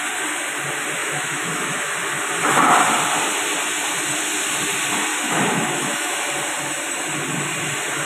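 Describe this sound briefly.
Electric marble floor grinding machine running steadily.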